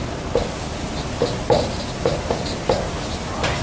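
Dry-erase marker writing on a whiteboard: about six faint, short taps and squeaks at irregular moments as letters are written, the strongest a little under two seconds in.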